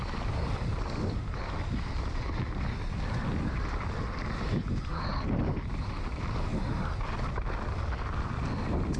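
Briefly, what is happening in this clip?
Wind buffeting the microphone on a fast mountain-bike descent, with the tyres rolling over a dirt trail and a few short knocks from the bike on the rough ground.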